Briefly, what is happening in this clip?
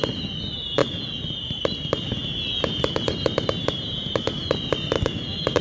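Fireworks display.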